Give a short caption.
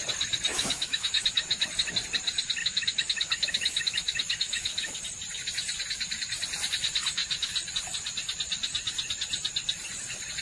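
Night chorus of frogs and insects calling.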